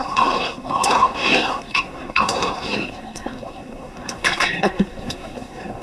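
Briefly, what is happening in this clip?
Steel cooking pots, lid and utensils being handled.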